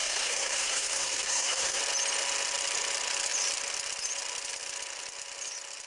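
Film projector running: a rapid mechanical clatter with hiss and a faint steady whine, fading away toward the end.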